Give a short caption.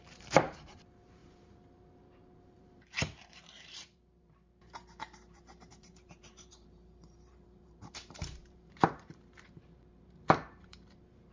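Wide-bladed kitchen knife striking a wooden cutting board.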